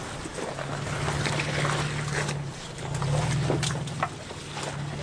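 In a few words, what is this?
pickup truck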